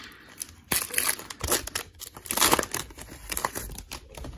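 Foil trading-card pack wrapper being torn open and crinkled, in several irregular crackling bursts, loudest about a second in and again near the three-second mark.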